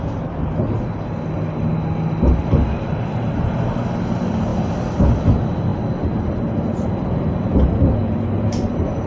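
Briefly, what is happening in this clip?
Edinburgh tram running along a city street, heard from inside the car: a steady low rumble with a motor hum and a faint high whine.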